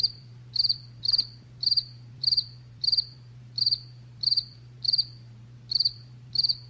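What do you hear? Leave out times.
Cricket chirping.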